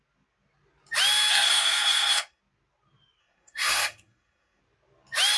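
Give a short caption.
Cordless driver spinning in short bursts, backing small screws out of a two-stroke diaphragm carburetor.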